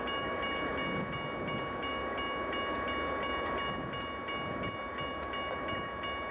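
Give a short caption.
Idling GE diesel-electric locomotives standing close by: a steady low engine rumble with a constant whine over it.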